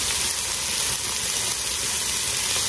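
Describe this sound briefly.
Ground beef patties sizzling in a frying pan.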